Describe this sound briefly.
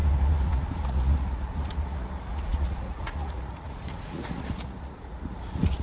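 Outdoor street background.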